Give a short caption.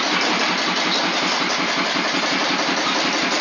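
A 5 hp Stover diesel engine running the blacksmith shop's line-shaft, with belts and power-hammer machinery turning: a steady, rapid mechanical beat.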